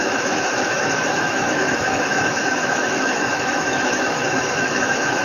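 Steady hiss of background noise, the microphone's noise floor and room tone, with a faint steady high-pitched tone running through it.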